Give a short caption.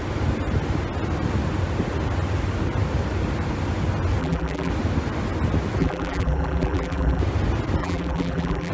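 Steady rushing noise of wind and water aboard a boat under way, with gusts buffeting the microphone.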